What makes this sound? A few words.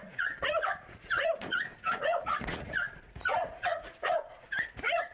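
dog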